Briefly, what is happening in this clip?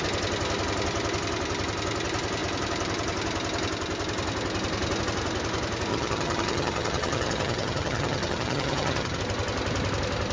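Single-cylinder two-stroke hot-bulb tractor engine running with an even, rapid beat.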